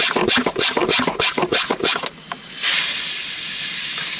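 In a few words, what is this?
pressure sprayer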